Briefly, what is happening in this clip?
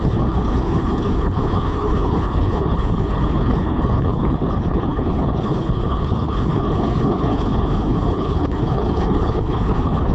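Rental go-kart engine running at speed on a lap, its pitch rising and falling with throttle through the corners, under heavy wind noise on a chest-mounted camera.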